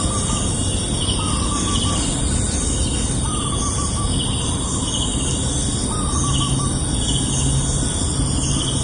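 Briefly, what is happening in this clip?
Morning countryside ambience.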